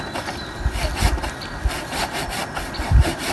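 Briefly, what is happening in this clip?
Hand saw cutting into a branch of a fallen tree, with runs of quick, regular back-and-forth strokes broken by short pauses.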